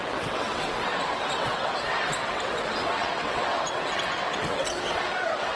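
Basketball arena game sound: a steady crowd murmur with a basketball being dribbled on the hardwood court and scattered short high squeaks of sneakers.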